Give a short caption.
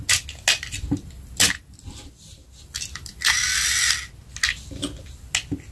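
Sharp plastic clicks, taps and rattles from handling a Plarail toy train: the cars being pulled apart and the engine's battery compartment opened.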